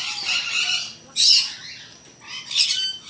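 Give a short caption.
Cockatiel squawking: harsh, raspy screeches repeated over and over.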